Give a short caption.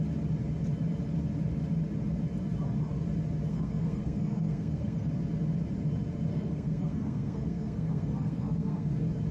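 Electric inflation blower running steadily, filling an inflatable waterslide bounce house with air.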